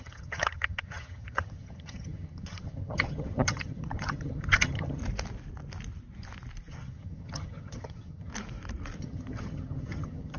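Footsteps crunching and clinking on loose flat shale scree, in an irregular run of small clicks. Wind rumbles steadily on the microphone underneath.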